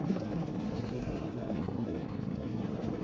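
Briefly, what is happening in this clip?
Hong Kong double-decker electric tram running along its tracks: a steady low rumble, with wind on the microphone.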